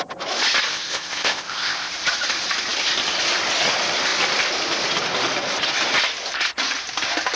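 Skateboard wheels rolling on concrete close to the camcorder, a loud, rough, steady noise with a few brief breaks.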